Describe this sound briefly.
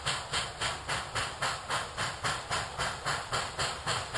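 Nickel Plate Road 765, a 2-8-4 Berkshire steam locomotive, approaching at speed with fast, rhythmic exhaust beats that grow louder as it nears.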